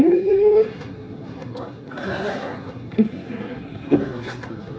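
A woman's short rising 'mmm' hum while eating. It is followed by chewing sounds and two short sharp clicks.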